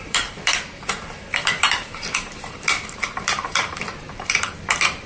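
Metal spoon clinking and scraping against a glass bowl while stirring coarse semolina and curd together, a string of light, irregular clicks.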